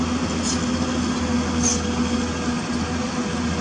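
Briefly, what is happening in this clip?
Hyundai crawler excavator's diesel engine running steadily with a low hum while the machine works its arm and bucket. Short high-pitched ticks are scattered through the first two-thirds.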